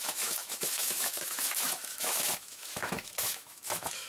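Paper padded mailer envelope crinkling and rustling as it is handled and a box is pulled out of it, with a knock about three seconds in.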